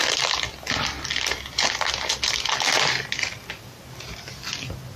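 Clear plastic zip-lock bag crinkling as it is handled and opened, with small paper pieces pulled out of it. The crinkling is dense for about three seconds, then thins to a few faint rustles.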